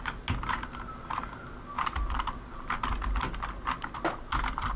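Typing on a computer keyboard: a faint, irregular run of keystroke clicks.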